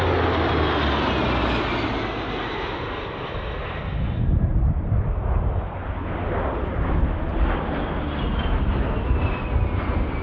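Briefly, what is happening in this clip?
Heritage-flight formation of two A-10 Thunderbolt II jets and a P-38 Lightning passing overhead: a loud, steady jet roar whose pitch slides down as the aircraft pass.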